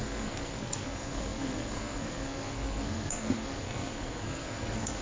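A few faint computer mouse clicks, about four, over a steady low hum and hiss of the recording microphone; the loudest click comes a little past halfway.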